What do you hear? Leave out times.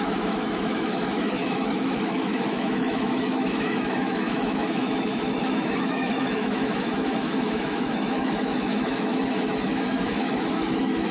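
Steady mechanical whir of running machinery, an even rushing noise with faint steady tones that does not change.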